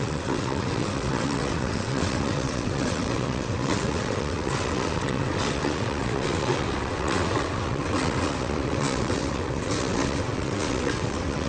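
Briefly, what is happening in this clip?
Freight train of covered hopper cars rolling past with a steady rumble, the wheels clacking repeatedly over the rail joints.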